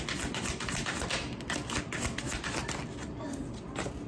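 A deck of tarot cards being shuffled by hand, a fast run of dense clicking card flicks that thins out and stops about three seconds in.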